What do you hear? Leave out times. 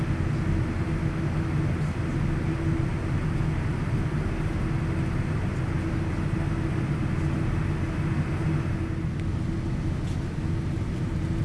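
Boeing 787-9 airliner taxiing, heard from a cabin window seat: a steady rumble of engines and rolling gear with a constant low hum.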